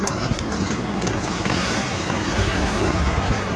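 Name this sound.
background hum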